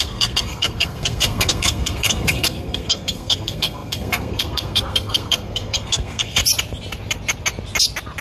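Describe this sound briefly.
Great egret nestlings begging.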